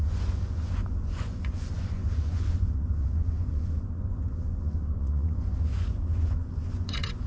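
Steady low rumble of outdoor background noise, with a few brief higher scratchy sounds about a second in and again near the end.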